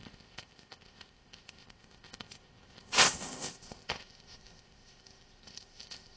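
Dry grass and leaves rustling and crackling, with scattered sharp clicks and one louder, longer rustle about two and a half seconds in.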